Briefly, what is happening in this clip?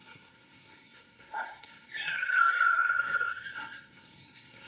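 A dog whining in long, high-pitched, drawn-out cries.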